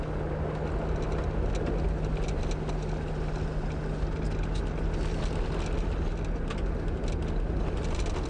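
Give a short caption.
Steady low road and engine rumble of a moving car, heard from inside the cabin, with a constant hum and scattered faint clicks.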